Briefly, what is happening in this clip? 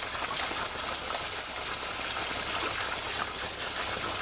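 Steady rushing hiss of water running from a garden hosepipe.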